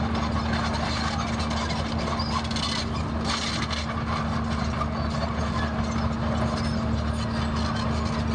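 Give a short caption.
Komatsu D31A crawler bulldozer's diesel engine running steadily as it pushes soil, a constant low hum with light rattling now and then.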